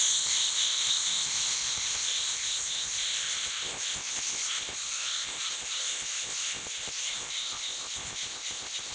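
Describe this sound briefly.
Angle grinder with a flap disc grinding and smoothing the flat of a steel knife blade: a steady hiss of abrasive on steel, running without a break.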